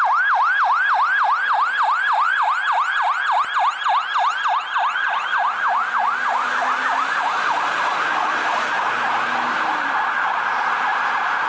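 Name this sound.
fire engine siren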